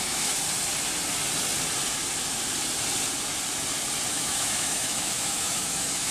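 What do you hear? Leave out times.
SX-12 rotary tile-cleaning tool working over a tile floor: water jets spraying at 400 PSI under the spinning head while its vacuum recovery sucks the water back up, making a steady, loud hiss.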